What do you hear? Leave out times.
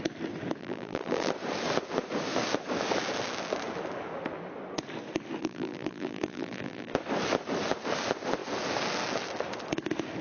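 Category 4 display fireworks going off: many sharp bangs and pops in quick succession over a steady hiss and crackle from the burning effects and ground fountains.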